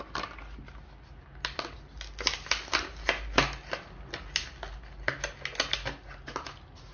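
Hot Wheels plastic blister pack and card backing being cracked open by hand: an irregular run of sharp crackles, clicks and crinkles.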